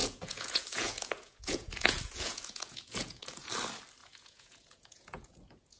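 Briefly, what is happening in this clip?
Thick homemade slime with small beads mixed in being stretched, folded and squeezed by hand, giving sticky crackling and popping in spells with short quiet gaps.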